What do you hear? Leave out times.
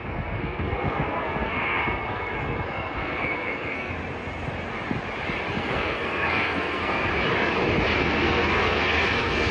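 British Airways Boeing 787 airliner's Rolls-Royce Trent 1000 jet engines on final approach, passing low overhead.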